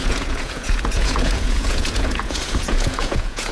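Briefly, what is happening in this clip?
Mountain bike rolling fast down a dirt singletrack: tyres crunching over packed earth and leaves, with the bike clattering over bumps and steady wind rumble on the camera.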